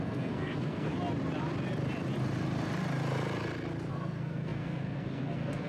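Indistinct voices over a steady engine drone that swells a little in the middle and then eases.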